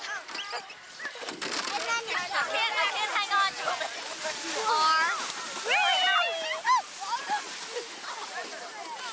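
Excited children's voices, high-pitched shrieks and calls rising and falling in pitch, loudest about halfway through, over the hiss of a sled sliding on snow.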